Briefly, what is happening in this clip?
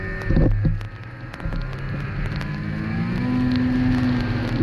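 Snowmobile engine running and revving.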